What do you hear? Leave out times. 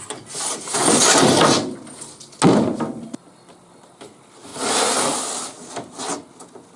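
Plywood sheets handled on a workbench: sliding and rubbing wood noises and one sharp knock.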